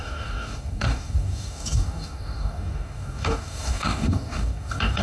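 Scattered faint clicks and light knocks of Stihl 028 AV chainsaw parts being handled and fitted while the chain brake is put together, coming more often in the second half.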